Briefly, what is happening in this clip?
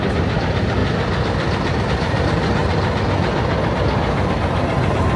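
Steady city street noise with vehicle engines running.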